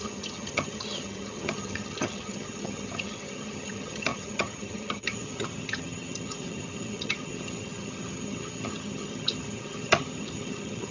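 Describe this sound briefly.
Wooden spoon stirring a thick mix of melting margarine, dried fruit and sugar in a stainless steel pan: soft squelching, with irregular light knocks of the spoon against the pan, over a faint steady hiss.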